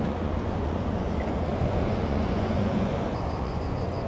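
Steady motorway traffic noise from heavy trucks and cars, with a low engine hum underneath.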